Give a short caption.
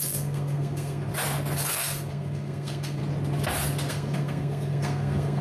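Indesit IDC8T3 condenser tumble dryer running.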